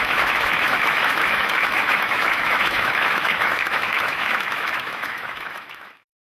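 Large audience applauding steadily, a dense crackle of many hands clapping, fading out about four and a half seconds in and ending in silence a second later.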